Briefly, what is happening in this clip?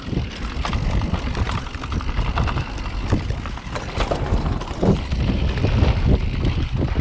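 Mountain bike ridden over a rough dirt trail, its frame and chain rattling and knocking over bumps, with a steady low wind rumble on the camera microphone.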